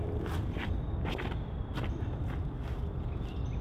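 Footsteps of a disc golfer's run-up and throw on a concrete tee pad: about five sharp footfalls over the first two and a half seconds, the loudest about one and a half seconds in.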